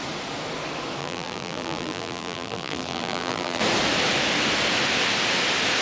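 Heavy rain and strong gusting wind of a severe thunderstorm, a dense steady rushing that grows louder about three seconds in, with a brief click just before.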